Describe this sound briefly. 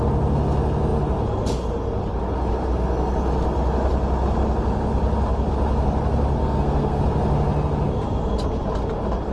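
Semi-truck's diesel engine and road noise at highway speed.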